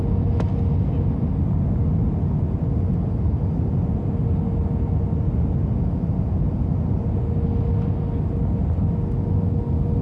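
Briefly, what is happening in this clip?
Cabin noise inside an Airbus A319 airliner in flight, heard from a window seat: its CFM56 jet engines and the airflow make a steady low rumble, with a constant hum running through it.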